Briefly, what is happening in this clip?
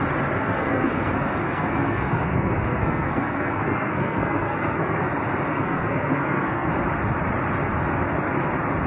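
Heavy rain mixed with hail falling, a dense, steady rush of noise.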